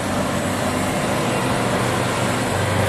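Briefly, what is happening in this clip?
Engines of a Wood-Mizer portable bandsaw sawmill and a log-loading tractor running steadily. The tone shifts abruptly several times.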